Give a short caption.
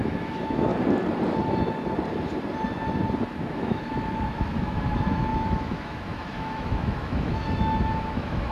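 Airbus A320 jet engines at takeoff thrust during the takeoff roll, heard from a distance.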